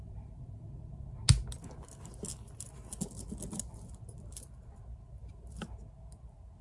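A sharp knock on the desk, then small crystal pendants clinking together in a clear plastic bag, with the bag crinkling as it is handled for a few seconds.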